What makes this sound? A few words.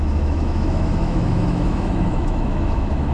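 truck engine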